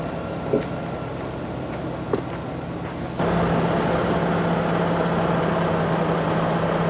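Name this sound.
truck engine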